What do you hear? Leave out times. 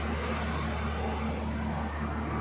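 Load bank running under automatic load.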